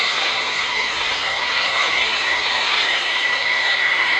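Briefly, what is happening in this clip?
E-3A Sentry's four TF33 turbofan engines whining as the jet taxis at low power, over a steady rushing noise.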